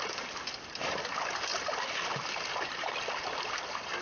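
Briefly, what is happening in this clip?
Water sloshing and splashing in irregular bursts as a person wades through knee- to thigh-deep water.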